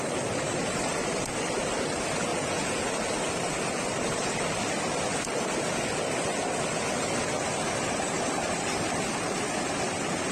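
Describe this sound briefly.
Mountain stream rushing steadily over rocks.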